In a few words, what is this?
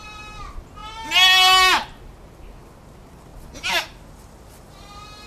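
goat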